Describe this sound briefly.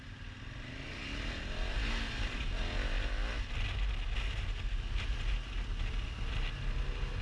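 KTM 1290 Super Adventure S's V-twin engine heard from the rider's seat.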